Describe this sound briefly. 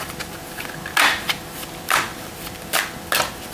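A deck of tarot cards shuffled by hand, overhand, with packets of cards pulled through the other hand.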